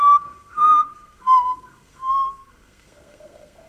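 Solo violin playing four detached bowed notes, each starting crisply and falling slightly in pitch, about two a second. They are followed by a softer, lower note and a faint higher one near the end.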